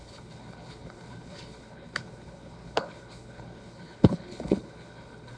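Spice containers being handled at a kitchen counter: a couple of light clicks, then two louder knocks close together a little past the middle, as a container is set down and another picked up.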